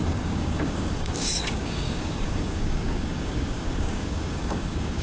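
Daiwa Capricorn spinning reel being cranked in short spells, a fine high whirr at the start and again near the end, over a steady low rumble of wind and water on the microphone.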